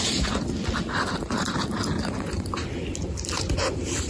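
Kooikerhondje puppy gnawing and chewing a hard chew treat: faint, irregular crunches and bites.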